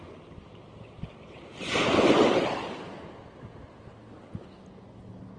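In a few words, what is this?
surf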